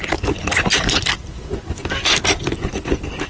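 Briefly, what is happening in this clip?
A person eating instant fried ramen noodles close to the microphone.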